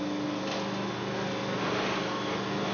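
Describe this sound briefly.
Heavy track-renewal work train running, its diesel engines humming steadily under scattered metallic knocks and clanks from the machinery handling concrete ties.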